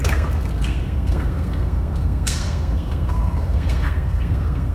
Gamle Oslo, Norway - On the pier, close to the opera. The Underworld Special.
Walking on the pier close to the Oslo opera recording. The ferry going to Denmark on the other side of the harbour. Recording in a water dripping cave underneath the pier.
Recorded with a Zoom H4n.
30 August